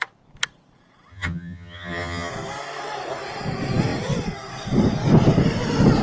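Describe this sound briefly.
Three short sharp clicks.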